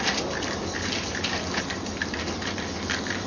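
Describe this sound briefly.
Aerosol spray paint cans hissing in repeated bursts, with scattered crunches and clicks of footsteps on gravel track ballast.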